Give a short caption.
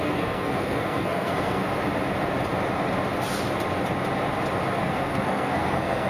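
Keihan limited express electric train running along the line, heard from inside the front cab: a steady rumble of wheels on rail with a low, even hum.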